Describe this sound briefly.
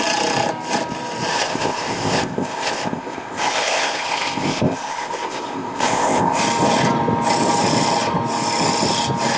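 Lathe chisel cutting into a spinning wooden blank.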